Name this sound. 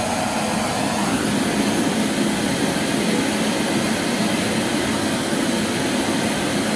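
gas torch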